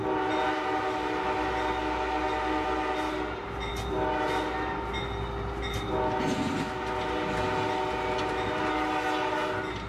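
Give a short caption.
Locomotive air horn heard from inside the cab, each blast a chord of several notes.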